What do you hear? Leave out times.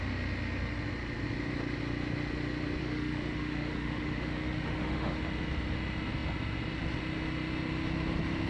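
Aprilia Tuono motorcycle engine running steadily at road speed, heard from on the bike.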